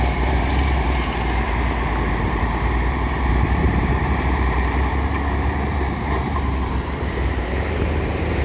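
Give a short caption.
Diesel engines of heavy four-wheel-drive tractors running steadily under load as they move a fishing boat over the beach sand.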